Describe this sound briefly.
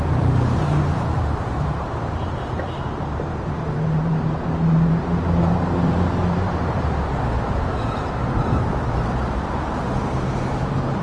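Steady city road traffic from cars and vans passing on a multi-lane road.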